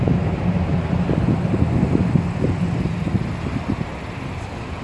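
Low rumble of road traffic and car engines, with wind buffeting the microphone in irregular gusts. It gets quieter about four seconds in.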